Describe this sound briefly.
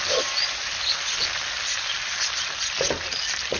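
Chicken pieces and fried shallots sizzling in a little oil in a steel wok, with a steady hiss.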